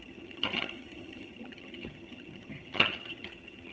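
Tarot cards being handled and drawn from the deck: a short rustle about half a second in, light ticks, and one sharp card snap about three seconds in, over a steady faint hum.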